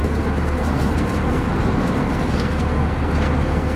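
Steady cabin noise of an Airbus A320 in flight: a constant low drone of engines and airflow with a steady higher hum above it.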